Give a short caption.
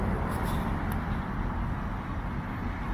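Steady outdoor background noise.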